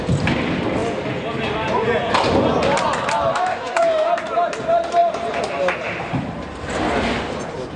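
Nine-pin bowling: heavy balls thudding onto the lane, then a run of sharp clattering knocks of pins and returning balls, over indistinct chatter of voices.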